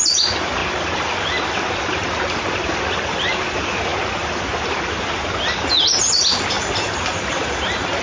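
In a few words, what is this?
bird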